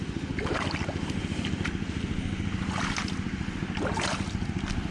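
A steady low rumble throughout, with a few light crunching footsteps on coral rubble and rock, about a second in, near three seconds and near four seconds.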